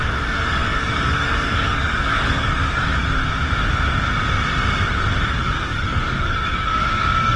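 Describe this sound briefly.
Motorcycle riding at speed, heard from an onboard camera: a steady rush of wind over the microphone, with the engine note underneath rising and falling in pitch as the throttle changes.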